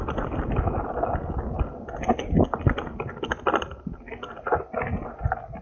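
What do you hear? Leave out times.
Mountain bike rolling downhill on a dirt trail: tyres crunching over dirt and stones, with dense clicking and rattling from the bike over bumps and a low rumble underneath.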